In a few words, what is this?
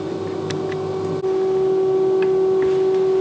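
machine hum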